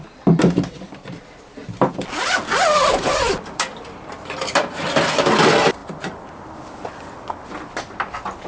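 Plywood frame pieces knocking and rubbing as they are handled, with a few sharp knocks at the start and a scraping, squeaky stretch about two and a half seconds in, then quieter handling bumps and rustles.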